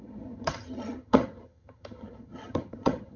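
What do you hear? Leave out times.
Hands sliding and turning a QNAP TS-453D NAS box on a desk: rubbing and scraping, with many sharp clicks and knocks.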